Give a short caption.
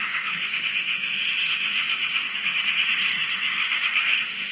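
A chorus of many frogs calling at once: a dense, fast-pulsing trill that swells and eases.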